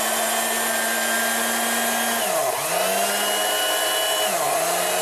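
Predom Zelmer type 165A hand mixer's electric motor running with a steady whine after repair, its pitch dipping sharply and recovering three times. It runs with its original wiring by the stator restored, and the repairer says it no longer sparks inside.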